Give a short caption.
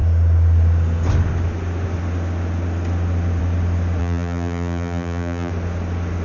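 Case skid steer's diesel engine running, growing louder as the machine drives up close.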